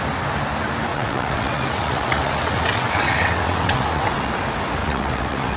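City road traffic: a steady low rumble of passing vehicles, swelling a little around the middle.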